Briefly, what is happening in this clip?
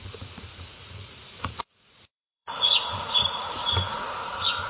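Small songbird chirping.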